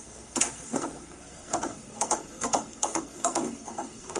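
A string of light, irregular plastic clicks and taps, about a dozen, from hands working a toy vanity's mirror and pressing the crown button on top of it, the button that sets off the magic-mirror toy's spoken reply.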